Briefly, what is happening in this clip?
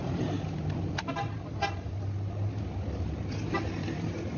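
Scattered clicks and knocks of plastic steering-column trim being handled and pried loose, over a steady low hum.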